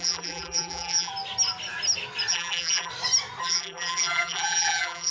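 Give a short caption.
Many caged birds calling at once: a din of chirps, whistles and glides, with clucking and crowing calls from fowl mixed in, over a fast, even, high-pitched chirping.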